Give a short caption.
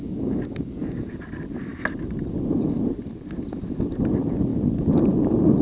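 Footsteps on leaf litter and rumbling rub and handling noise on a head-mounted camera's microphone as the wearer moves.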